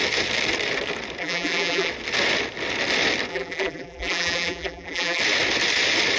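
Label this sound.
wind and rain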